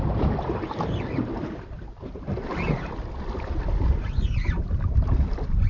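Wind buffeting the microphone and water washing around a drifting boat, with a few brief high squeaks that rise and fall.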